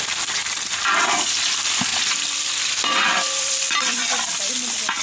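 Onions, curry leaves and green chillies frying in hot oil in a large wide pan: a steady sizzle while they are stirred, with three sharp knocks of the spatula against the pan about two and a half, three and a half and four and a half seconds in.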